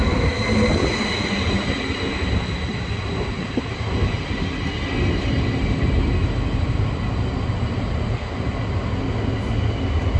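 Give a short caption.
SBB ICN electric tilting train passing through at speed.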